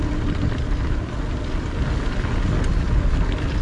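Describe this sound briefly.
Wind buffeting the microphone of a mountain bike ride on a dirt trail.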